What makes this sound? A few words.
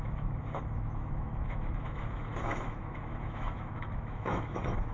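plastic bag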